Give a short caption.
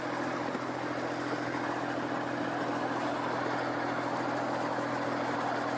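Miniature ride-on train locomotive running along its track: a steady drone from its motor over the constant rolling noise of the wheels on the rails.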